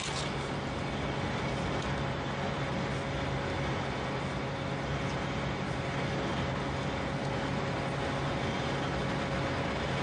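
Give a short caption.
Factory machinery running with a steady hum and a low drone, slowly getting a little louder.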